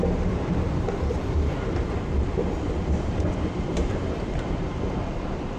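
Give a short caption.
Steady low rumble of a metro station with an escalator running.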